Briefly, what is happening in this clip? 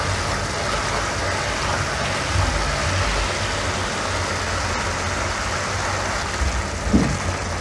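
Sugar syrup simmering in a non-stick pan, a steady bubbling hiss over a low hum, as it cooks toward one-string consistency.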